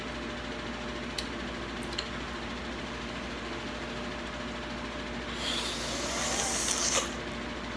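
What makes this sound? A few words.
eating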